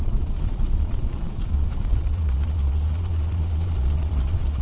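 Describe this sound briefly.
Inside the cabin of a BMW M140i driving on a wet road: steady hiss of tyres on water and rain on the windscreen, over a low drone from its turbocharged straight-six that swells and eases now and then.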